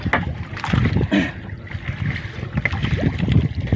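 A wet fishing net being hauled by hand over the side of a small outrigger boat: water splashing and dripping off the net, with a few sharp knocks against the hull over a low, uneven rumble.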